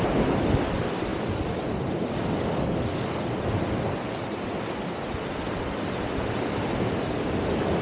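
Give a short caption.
Small sea waves breaking and washing up a sandy beach.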